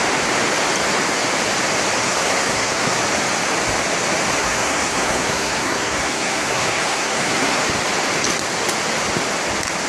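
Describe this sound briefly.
Steady rush of fast-flowing water.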